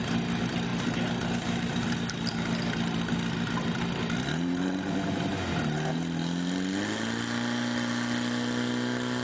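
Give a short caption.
Portable fire pump's engine running hard with a steady pitched drone.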